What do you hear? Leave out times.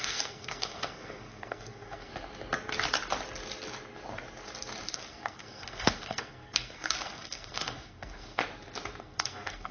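Clear plastic wrapping on a trading-card pack crinkling and tearing as it is opened and handled, in a run of irregular crackles.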